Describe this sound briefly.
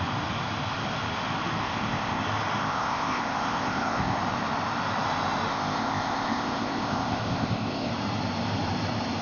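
Twin Lambert Kolibri model jet turbines of a 1:6-scale Pilatus PC-24 running as the model taxis: a steady jet rush with a high turbine whine whose pitch dips and rises slightly. It grows a little louder.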